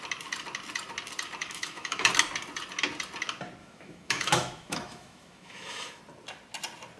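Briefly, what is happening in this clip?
Cylinder-arm leather sewing machine stitching a line of top stitching through a narrow strip of leather.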